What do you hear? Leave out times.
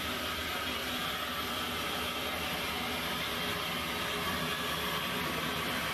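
Steady hissing and rumbling in the cab of steam locomotive 25-026.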